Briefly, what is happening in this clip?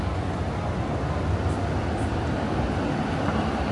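Steady low rumble of city vehicle noise on a busy street.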